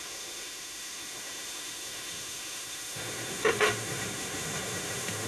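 Shredded cabbage and mixed vegetables sizzling in hot oil in a pan, a steady hiss that grows a little louder about three seconds in. Two sharp knocks come about three and a half seconds in.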